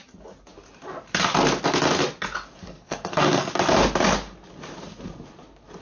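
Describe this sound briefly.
Packing tape being ripped off a large cardboard box and the cardboard flaps pulled open: several loud tearing rips.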